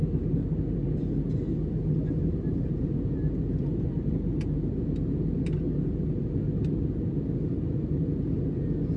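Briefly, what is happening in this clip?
Steady low rumble of an airliner cabin in cruise flight, jet engine and airflow noise heard from a window seat over the wing.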